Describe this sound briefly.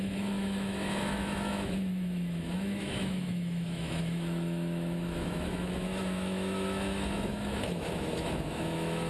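SEAT Supercopa race car's engine running hard under racing load, heard from inside the cabin. The note falls and climbs again as the revs change, with several short dips, as at gear changes or lifts for corners.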